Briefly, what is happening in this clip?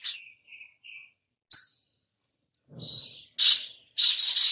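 Caged sunbird singing fast, high-pitched chirps and trills in two long bursts, with one sharp chirp in the pause between them.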